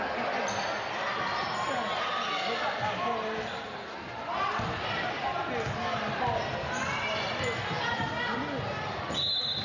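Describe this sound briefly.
Basketball being dribbled on a hardwood gym floor during play, with indistinct voices of players and spectators echoing through the hall.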